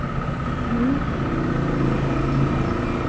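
Steady mechanical hum with a thin high whine, joined about a second in by a lower, engine-like drone.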